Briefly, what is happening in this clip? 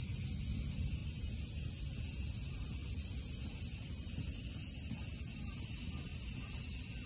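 A steady, high-pitched chorus of insects chirring without a break, with a low rumble underneath.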